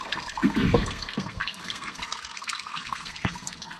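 Automatic transmission fluid trickling and dripping from the open bottom of the transmission, with a few light knocks and a sharp click about three seconds in.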